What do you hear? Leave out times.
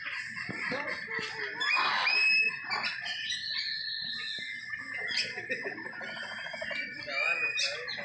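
Several birds chirping and calling.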